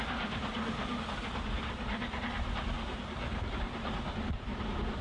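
Steam locomotive hauling a train of coaches away, its exhaust beating in a quick, regular rhythm that grows fainter as the train recedes, over a steady low rumble.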